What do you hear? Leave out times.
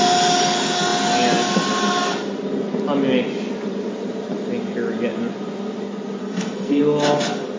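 An electric fuel pump whines steadily.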